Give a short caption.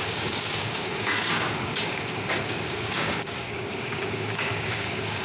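Leafy tree branches rustling and knocking against a steel mesh grille as they are lifted and hung up, in several short bursts, over a steady low hum.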